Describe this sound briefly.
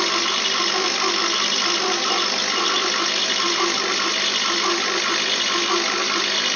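Laser cutter running as it cuts rows of small holes in a thin wooden sheet: a steady mechanical hum with a whir that keeps wavering as the head moves.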